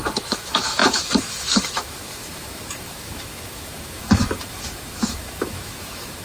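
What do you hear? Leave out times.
Handling noise from a desktop condenser microphone being moved and fitted into place: scattered light clicks and taps.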